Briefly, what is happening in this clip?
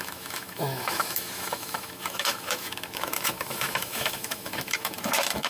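Irregular clicks, taps and rattles of hard plastic as a Bakugan toy ball is twisted and pried at inside its plastic blister packaging, stuck because the hole is too small for it to come out.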